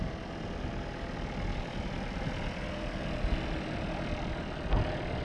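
Engine of a jeep towing a parasail along the beach, running steadily under a steady hiss. A single sharp knock sounds about five seconds in.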